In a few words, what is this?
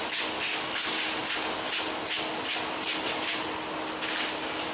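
spray bottle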